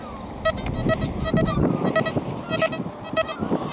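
XP Deus metal detector giving its target signal: a string of short beeps, all at one pitch and many in pairs, as the coil is swept back and forth over a coin.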